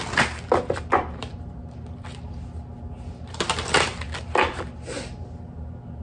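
A deck of cards being shuffled by hand: two short bursts of quick card slaps and flicks, one at the start and another about four seconds in.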